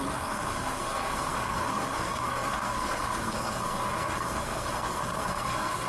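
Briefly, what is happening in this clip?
Aquarium filtration running steadily: a constant hum with bubbling, trickling water.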